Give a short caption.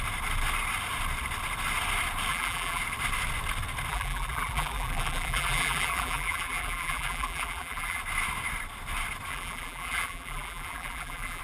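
Yamaha XT660Z Ténéré's single-cylinder engine running steadily while riding, with wind buffeting the microphone.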